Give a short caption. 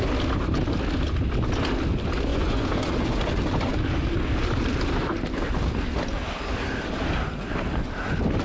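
Wind buffeting the microphone and mountain-bike tyres running over a rough trail, with frequent knocks and rattles from the bike hitting bumps.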